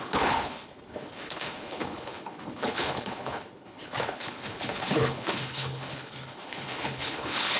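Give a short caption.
Cardboard box and packing material being handled: rustling and crinkling with a few sharp knocks.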